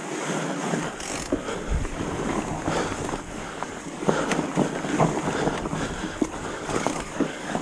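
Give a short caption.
Mountain bike riding down a leaf-covered dirt singletrack: tyre noise on leaves and dirt, with frequent knocks and rattles from the bike over bumps and roots, and wind noise on the camera microphone.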